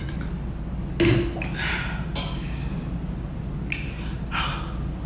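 A single knock about a second in as a plastic water bottle is set down on the counter, then a few hissing breaths in and out through the mouth, a person cooling a mouth burning from very spicy noodles. A steady low hum runs underneath.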